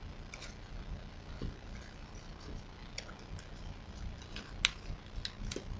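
Origami paper crackling and crinkling as it is creased and folded by hand: faint scattered clicks, the sharpest about four and a half seconds in.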